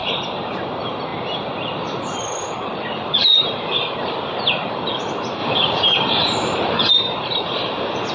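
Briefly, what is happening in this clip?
Asian glossy starling giving a string of short, sharp, high calls at irregular intervals, over steady background noise.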